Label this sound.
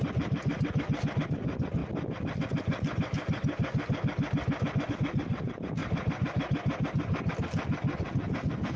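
boat engine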